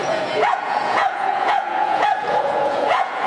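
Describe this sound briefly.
A dog barking repeatedly in short barks during an agility run, over a steady hum.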